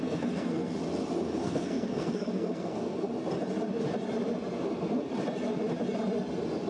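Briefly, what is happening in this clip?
Electric locomotive-hauled Intercity train approaching and passing close by.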